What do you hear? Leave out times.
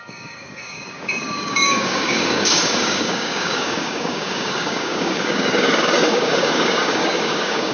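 Railroad crossing bell ringing steadily with the gates down.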